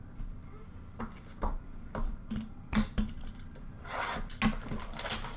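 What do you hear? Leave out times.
Trading-card pack wrappers and packaging crinkling and tearing as hands rummage through them, with light clicks of cards being handled.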